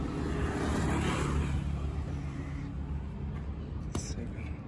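Road traffic: a car passing by, swelling and fading about a second in over a steady low rumble, with one sharp click a little after four seconds.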